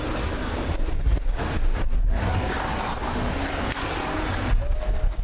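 Choppy river water rushing and splashing past a raft, with wind gusting on the microphone in uneven buffets.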